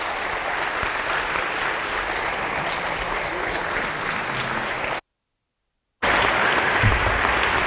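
Audience applauding steadily, with some people standing. The applause cuts out completely for about a second just past the middle, then resumes.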